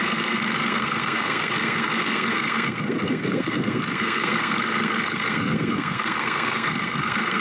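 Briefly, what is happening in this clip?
Off-road 4x4 vehicle's engine running steadily at low revs.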